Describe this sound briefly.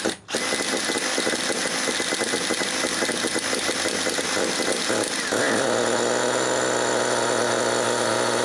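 Makita cordless drill spinning over a freshly rebuilt HPI Nitro Star G3.0 .18 nitro engine to start it for the first time.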